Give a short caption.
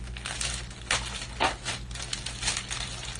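A plastic packaging wrapper crinkling and tearing as it is worked open by hand.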